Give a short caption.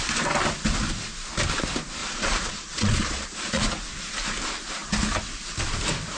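Irregular soft knocks and scuffs in a small room.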